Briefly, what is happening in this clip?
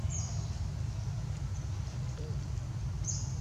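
Outdoor ambience of small birds chirping over a steady low rumble.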